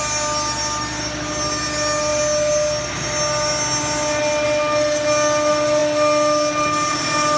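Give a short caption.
A large CNC router's 6 kW air-cooled spindle running at speed as it cuts a wooden board: a steady whine of several held pitches over the hiss of cutting.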